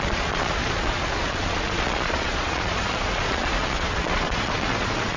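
Steady static hiss with scattered crackling clicks and a faint low hum underneath.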